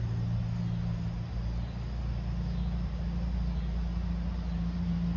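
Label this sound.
motor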